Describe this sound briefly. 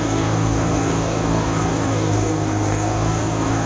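Old crawler bulldozer's engine running steadily under the operator's control as the machine moves.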